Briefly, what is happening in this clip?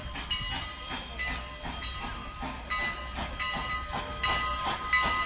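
Strasburg Rail Road's steam locomotive No. 89, a 2-6-0, draws its passenger train slowly up to and past the listener, growing gradually louder. Throughout there is a low rumble and a steady whine, with a rhythm of clicks and clanks that quickens and strengthens as the engine and cars come alongside.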